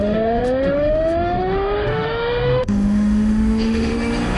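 Car engine heard from inside the cabin, its pitch rising steadily as the car accelerates for nearly three seconds. It then changes abruptly to a steady, lower engine hum.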